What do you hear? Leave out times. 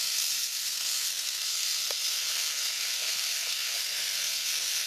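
A wooden spatula scrapes and clicks around an aluminium pot as black peppercorns are stirred in oil.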